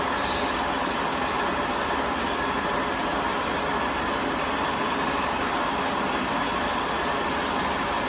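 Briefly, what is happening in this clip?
Electric wood lathe running steadily while a cricket bat's handle spins in it and is turned.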